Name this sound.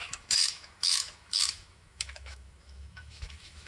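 ratchet wrench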